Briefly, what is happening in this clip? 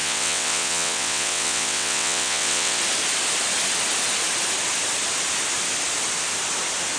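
Shiraito Falls, a wide curtain of many thin streams of water spilling over a cliff into a pool, making a steady, unbroken rush of falling water.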